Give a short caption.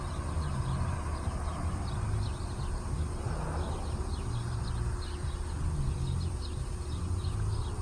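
Outdoor background noise: a steady low rumble with faint, scattered chirps and a thin, steady high whine.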